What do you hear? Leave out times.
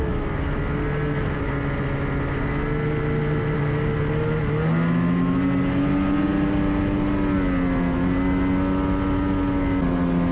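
Ski-Doo MXZ X-RS 850 E-TEC snowmobile's two-stroke twin engine running under way.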